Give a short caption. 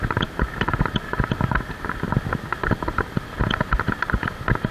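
Bicycle-mounted camera rattling and knocking in its mount from road vibration while riding, a constant irregular clatter of clicks over a steady hum.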